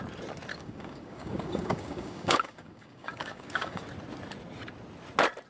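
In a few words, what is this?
firewood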